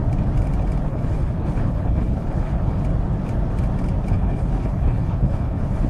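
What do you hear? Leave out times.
Steady low engine and road drone inside a semi-truck cab cruising at highway speed.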